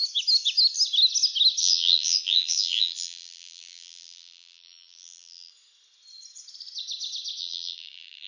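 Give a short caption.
A songbird singing.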